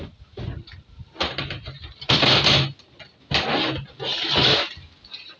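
Crumpled brown pattern paper rustling and crackling as hands handle it on a table, in about six short bursts, the loudest nearly two and a half seconds in.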